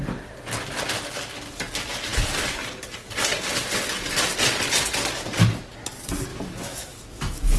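Fabric rustling and scratching as a strip of textile is wound by hand around a thin drinking straw, in uneven bursts, with a few soft bumps of handling on the table.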